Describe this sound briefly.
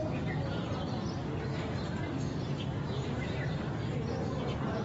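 Outdoor background: a steady low hum of environmental noise with faint, scattered bird chirps throughout.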